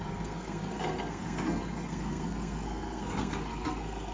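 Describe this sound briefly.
Heavy diesel machinery engine running steadily.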